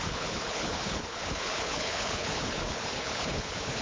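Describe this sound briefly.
Steady rushing of whitewater river rapids and falls, mixed with wind buffeting the microphone as a low rumble.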